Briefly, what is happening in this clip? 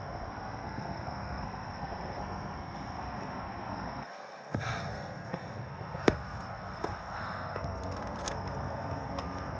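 Outdoor ambience on a forested mountainside.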